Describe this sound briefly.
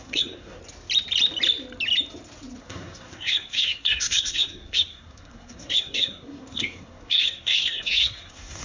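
A flock of budgerigars chirping and chattering in quick, overlapping clusters of short high calls, with some lower calls underneath.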